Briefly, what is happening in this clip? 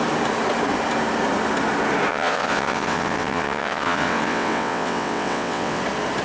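Road noise inside a moving car on wet pavement: a steady hum of engine and tyre hiss.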